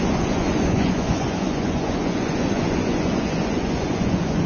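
Sea surf breaking and washing over shoreline rocks, a steady rushing noise with wind rumbling on the microphone.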